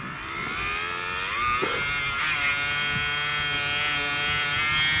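Small electric fuel pump running, its whine rising in pitch as it spins up over the first two seconds and then holding steady while it pumps fuel from a can into the model plane's tank.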